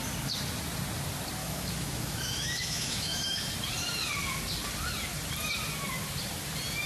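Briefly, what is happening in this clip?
Many small birds chirping and calling, a dense chorus of short rising and falling notes, over a low steady rumble.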